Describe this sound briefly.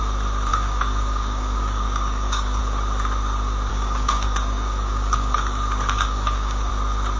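Computer keyboard being typed on: faint, irregular key clicks over a steady electrical hum.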